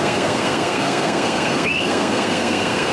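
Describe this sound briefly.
Steady rush of a river running high with fresh rain water, with a chorus of coquí frogs giving many short rising chirps over it.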